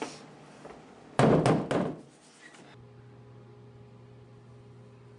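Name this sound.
door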